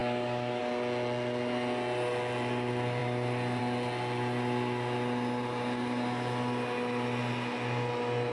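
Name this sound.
engine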